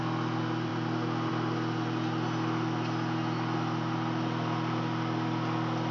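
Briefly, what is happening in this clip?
Microwave oven running: a steady electrical hum over an even hiss.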